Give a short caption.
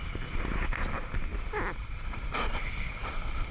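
Snowboard sliding and carving over packed snow, its edges scraping in surges, under a steady rumble of wind buffeting the camera microphone. A few sharp knocks come through.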